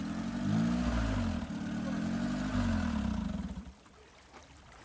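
Off-road 4x4's engine revving hard in two swells, the pitch rising and falling each time, as the vehicle climbs over a rock block under load. The engine note drops away sharply about four seconds in.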